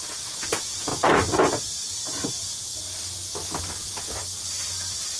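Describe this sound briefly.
Plastic cassette tape cases clacking and knocking as they are handled, taken out of a cardboard box and set onto wooden shelves, in scattered irregular clatters with a few louder bunches. A steady high hiss runs underneath.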